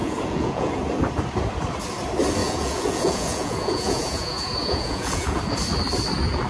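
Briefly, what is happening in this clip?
Mumbai suburban local train (electric multiple unit) running on the track: a steady rumble with irregular knocks from the wheels.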